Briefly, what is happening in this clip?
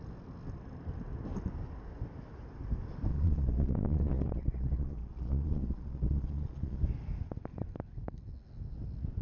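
Gusty wind buffeting the microphone.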